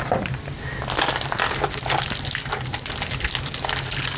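Plastic zip-top bag of marinated chicken crinkling as it is handled and lifted, a run of faint, irregular crackles.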